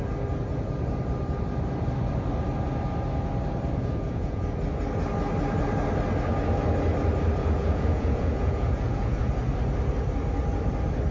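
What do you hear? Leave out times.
Diesel-electric freight locomotive engines running steadily, heard up close from the locomotive's outside walkway, with a deep rumble and a few steady tones above it.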